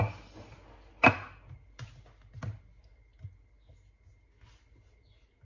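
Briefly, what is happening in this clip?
Sharp knocks and clicks of kitchen utensils on a granite worktop.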